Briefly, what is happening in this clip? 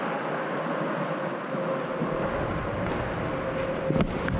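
Ice hockey rink play at close range: skate blades scraping on the ice and sticks and puck clacking in a run of short knocks, over a steady hum.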